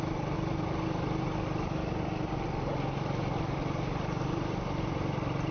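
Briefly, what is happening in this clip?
Trailmaster Hurricane 200X mini bike's single-cylinder four-stroke engine running steadily under way at cruising speed. The engine note holds even.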